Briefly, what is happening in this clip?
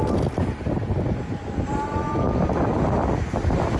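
Wind buffeting the microphone and road noise while riding an electric-converted Vespa scooter in traffic, with a few short rising whines along the way.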